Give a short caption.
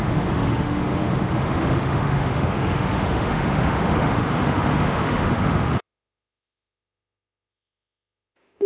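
Motor scooter riding along a road.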